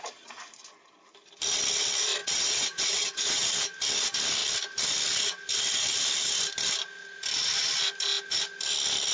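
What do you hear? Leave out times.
A gouge cutting a spinning madrone and walnut bowl blank on a wood lathe: a loud hiss of shavings over the steady hum of the lathe, in long passes broken by brief lifts of the tool.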